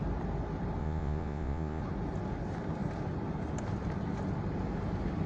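Steady low rumble of vehicle noise with no distinct events.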